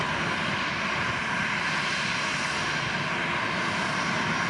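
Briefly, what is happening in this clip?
Boeing 737's twin CFM56 turbofan engines running at low taxi thrust: a steady jet whine with several high tones over a rush of air.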